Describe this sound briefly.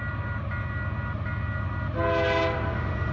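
Three Canadian Pacific GE AC4400CW diesel locomotives approach a level crossing and sound the horn.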